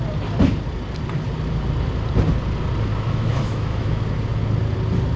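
An engine idling with a steady low rumble, with three short knocks over it.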